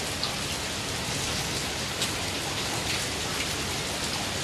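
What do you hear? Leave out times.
Heavy rain falling steadily, a dense even hiss of rain on the ground, walls and roofs, with scattered sharper drop hits standing out here and there.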